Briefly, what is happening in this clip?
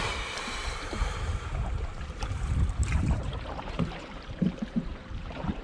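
A canoe under paddle: water washing and lapping against the hull, with wind on the microphone and scattered knocks.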